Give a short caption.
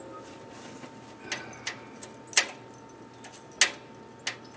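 Lincoln SA-200 welder's gas engine turning over on its starter in an even rhythm without firing.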